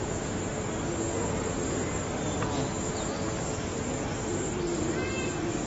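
Cicadas buzzing in a high, steady drone that, about two and a half seconds in, breaks into an even pulsing of two or three pulses a second.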